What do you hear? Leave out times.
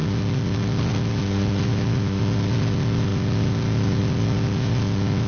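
Light aircraft's engine and propeller droning steadily in cruise, heard from inside the cockpit as an even, unchanging hum.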